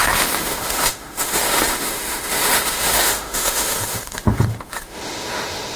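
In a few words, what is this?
plastic bag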